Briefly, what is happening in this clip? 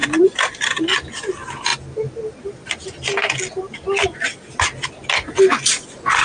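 Scattered clicks and clatter of paper-craft tools handled on a desk, with a circle paper punch being pressed through paper; it doesn't cut very well.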